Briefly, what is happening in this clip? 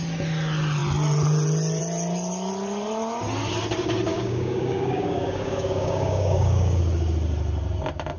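Drift cars' engines at a start line.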